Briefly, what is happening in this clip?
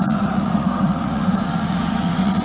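Homemade burner-fired steam boiler unit running at full output, a steady mechanical running noise from its burner and pump with steam jetting from the nozzle in a hiss.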